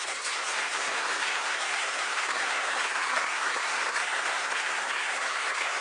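Large audience applauding: dense, steady clapping that breaks out abruptly and holds at full strength.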